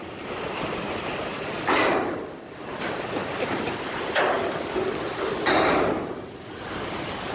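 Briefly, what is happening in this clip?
Steady rush of river water pouring through the dam gate below a jammed barge.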